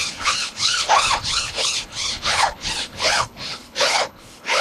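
A carbon match-fishing pole being pushed out hand over hand, giving a short rubbing squeak with each push, about three a second.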